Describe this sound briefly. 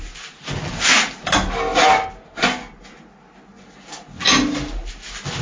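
Sheet steel plate being bent by hand in a vise, with irregular scraping and clanking of metal.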